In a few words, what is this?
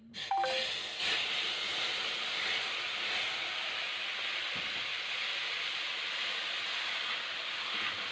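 sizzling oil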